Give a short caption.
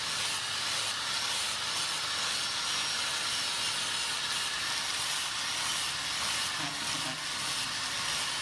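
Handheld angle grinder with an abrasive disc grinding the steel head of a ball peen hammer, a steady hiss with a faint high motor whine.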